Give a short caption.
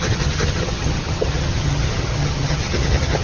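Oil pastel stick rubbing on a painted wood panel in faint short strokes as colour is dabbed onto a flower's petals.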